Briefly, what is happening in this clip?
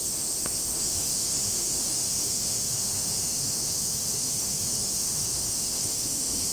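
A loud, steady, high-pitched insect chorus, one unbroken hiss that holds the same level throughout.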